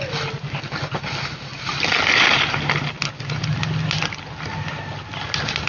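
Small fire of dry twigs and dried banana leaves crackling, with sharp pops scattered through, loudest about two and a half and four seconds in. A steady low hum runs underneath.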